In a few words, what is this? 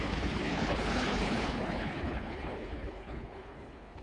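train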